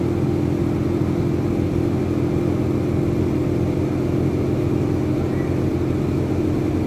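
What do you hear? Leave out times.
Rear-mounted Cummins ISBe 185 inline six-cylinder diesel of a Materfer BU1115LE city bus running, heard from inside the passenger cabin as a steady engine drone.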